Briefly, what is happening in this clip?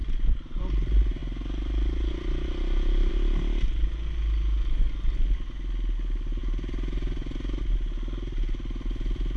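Dirt bike engine heard from on board while riding a trail.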